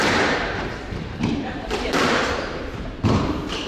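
A squash ball being struck by rackets and hitting the court walls during a rally. Four sharp cracks, each echoing off the court walls, come about a second or two apart; the first and third are the loudest.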